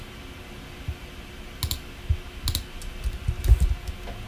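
A few faint, scattered clicks of a computer keyboard and mouse as a command is selected, copied and typed.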